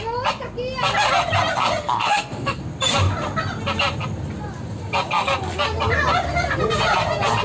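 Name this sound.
turkey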